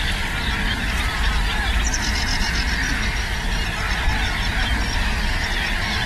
workum: bird sanctuary - the city, the country & me: birds vs. planes
cries of all kinds of birds
the city, the country & me: june 29, 2015
Workum, Netherlands, 29 June 2015, 22:39